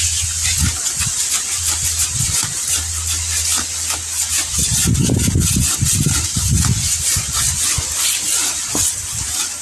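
Rustling and crackling of leaves and stems being handled close to the microphone, with a few low dull bumps around the middle.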